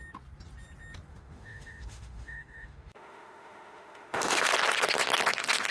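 Car tyre rolling over a pile of cherry tomatoes, bursting and crushing them in a loud, dense run of pops and crackles lasting about a second and a half. Before it, a low steady car rumble with a few short high beeps.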